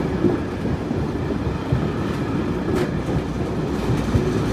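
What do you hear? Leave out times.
Freight train wagons rolling past close by: a steady rumble with the clickety-clack of wheels over rail joints and faint high ringing above it. The sound grows a little louder.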